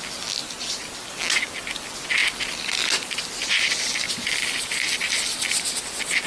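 Latex gloves being pulled on and worked over the fingers: faint rubbing and squeaking of rubber against skin, with two sharp snaps of the glove, one under one and a half seconds in and another about a second and a half later.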